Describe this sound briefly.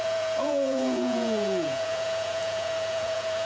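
Hoover Dust Manager Pets 2300 W canister vacuum cleaner running steadily with a constant high motor whine while it sucks up bag dust and fluff.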